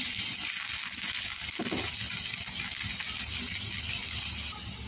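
Pointed gourd (potol) slices shallow-frying in hot mustard oil in a pan: a steady sizzle with fine crackling pops, louder for a moment about half a second in. The pieces are fried crisp and nearly done.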